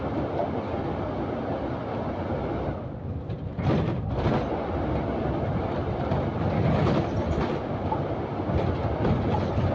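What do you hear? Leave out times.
Double-decker bus heard from inside its upper deck while under way: steady engine and road noise with frequent knocks and rattles.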